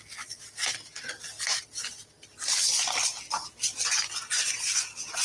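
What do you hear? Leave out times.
Stiff cardstock being handled and folded by hand: paper rustling and rubbing in two longer stretches, with a few sharp clicks and taps as the pieces are pressed together.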